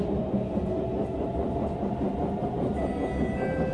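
SMRT C151 metro train running, heard from inside the carriage: a steady rumble of wheels on rail, with steady motor whine tones coming in about three seconds in.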